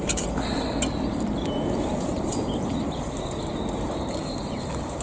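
Wheelbarrow of wet plant cuttings being handled and tipped out: faint rustling over a steady outdoor background, with a light knock about half a second in.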